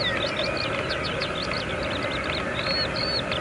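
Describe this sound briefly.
Pipits singing loudly with a dense stream of quick, high chirps and trills. Underneath runs the faint, continuous low bubbling of lekking black grouse.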